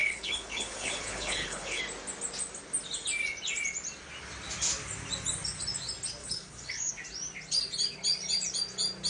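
A caged songbird singing: a varied string of short chirps and whistled notes, turning into a quick run of sharp chirps near the end.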